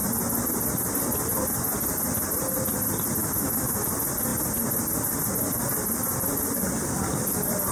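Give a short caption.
Speckled bush cricket (Leptophyes punctatissima) singing.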